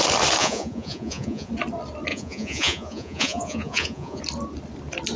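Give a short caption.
A person chewing and biting fast food close to the microphone, with crunchy bites and mouth clicks.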